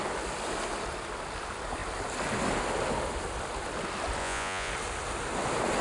Nørgårdvej, Struer, Danmark - Beach at Struer sound of medium heavy waves.
Beach at Struer sound of medium heavy waves. Recorded with rode NT-SF1 Ambisonic Microphone. Øivind Weingaarde